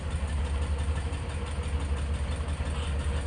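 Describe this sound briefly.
Boat engine idling steadily, a low hum with a fast, even firing beat.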